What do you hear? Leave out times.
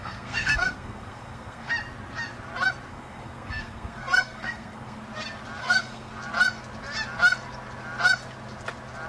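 A flock of Canada geese on open water honking.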